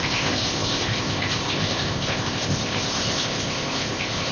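Starch-coated fish frying in a wok of oil on a gas burner: a steady sizzle with scattered small crackles.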